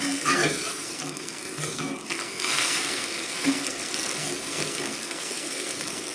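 Beaten eggs sizzling in a cast-iron skillet while a slotted metal spatula pushes and presses them into a thick round against the pan. The sizzle is steady and gets a little brighter about two and a half seconds in.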